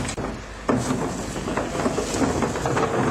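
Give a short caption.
Household waste being sorted by hand into wire baskets: plastic bags and items rustling, clattering and clunking against the wire.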